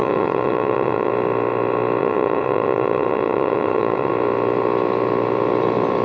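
Steady hiss of band noise from an HF amateur radio transceiver's speaker while receiving, with no station talking.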